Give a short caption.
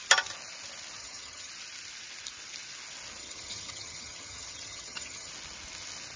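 Food frying in a hot pan.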